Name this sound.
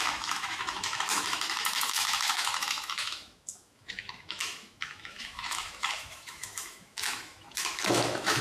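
clicking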